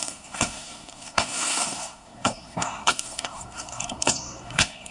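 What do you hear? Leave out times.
Machete (bolo) chopping branches into firewood against a wooden block: about a dozen sharp chops at an uneven pace.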